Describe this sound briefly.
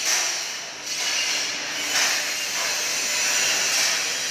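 Scattered knocks and clinks of metal parts and tools being handled around a Toyota forklift engine during reassembly, over a steady hiss.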